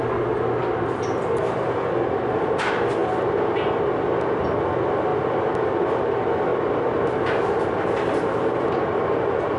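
Steady mechanical hum of a coin laundry room's machines, with a click about two and a half seconds in and a couple of fainter clicks later as clothes are loaded into a top-loading washer.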